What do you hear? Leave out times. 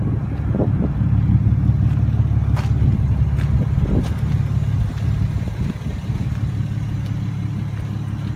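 Toyota Supra's naturally aspirated 2JZ inline-six idling steadily through an aftermarket exhaust, just started after sitting for a while.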